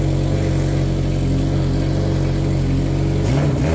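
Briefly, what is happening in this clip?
1978 Yamaha XS1100E's air-cooled inline four-cylinder engine idling steadily just after a cold start.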